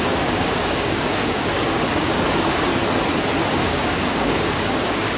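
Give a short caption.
A steady, even rushing noise with no distinct events, unchanged throughout.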